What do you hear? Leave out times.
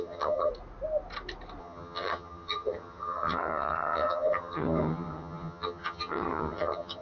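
Spotted dove cooing in a run of short, low, quickly repeated coos, the 'thúc gù' calling style of a decoy dove. Sharp clicks are scattered throughout.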